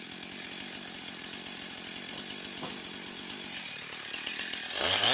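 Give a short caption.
Two-stroke Husqvarna chainsaw with an X-Cut chain cutting oak slab wood.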